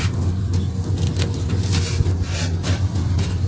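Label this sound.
sand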